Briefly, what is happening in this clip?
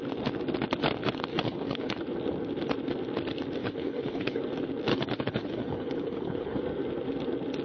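Steady wind rush on a bike-mounted action camera's microphone at about 20 mph, mixed with tyre noise on rough asphalt.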